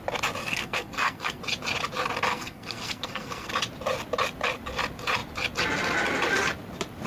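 Plastic spoon scraping chocolate cream out of a plastic bowl in quick repeated strokes, then one longer scrape and a single sharp click.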